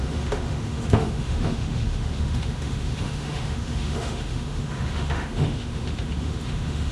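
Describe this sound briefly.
Flour-coated pieces of dolphin fish (mahi-mahi) deep-frying in a large wok of hot oil: a steady sizzle with scattered crackles and pops.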